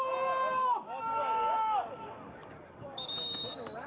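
Two drawn-out shouts, each about a second long, then a referee's whistle blown once, short and shrill, near the end, stopping the play.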